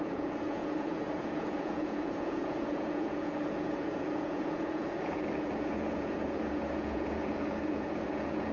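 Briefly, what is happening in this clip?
Horizontal milling machine running, its arbor-mounted slotting cutter climb milling a slot in a metal block.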